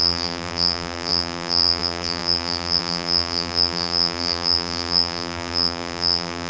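Cricket chirping faintly and steadily, short even chirps about two to three a second.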